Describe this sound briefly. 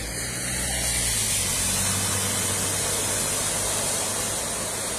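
A car driving through floodwater on a street: its engine runs under a loud rush of water sprayed up by the tyres.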